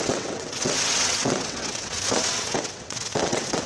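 Fireworks going off: about a dozen sharp bangs and pops at irregular spacing, over a steady high hiss.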